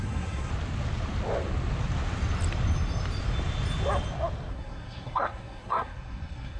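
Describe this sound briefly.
A dog barking: a few fainter yips.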